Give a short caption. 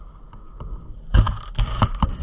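Aerial firework shells going off in sharp bangs.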